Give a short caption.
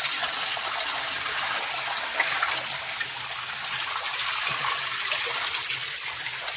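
Spring water gushing steadily from stone spouts and splashing into a stone tank, a continuous rushing hiss.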